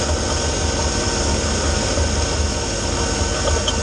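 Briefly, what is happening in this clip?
Kubota B2601 compact tractor's three-cylinder diesel engine running steadily, powering a front-mounted snowblower that is cutting and throwing snow.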